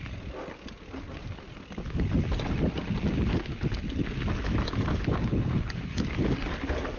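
Wind buffeting the microphone and mountain bike tyres rumbling over a dirt trail during a fast descent, with scattered small clicks and rattles from the bike. It gets louder about two seconds in.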